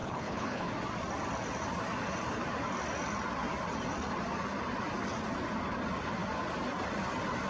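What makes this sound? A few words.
engine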